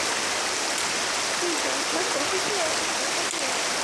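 Steady rushing of a stream, with a light click about a second in and a sharper one about three and a half seconds in.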